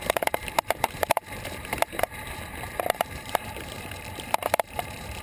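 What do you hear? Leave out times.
Bicycle riding along a paved path: a steady rumble of wind on the action camera's microphone and rolling tyres, with frequent small rattles and knocks.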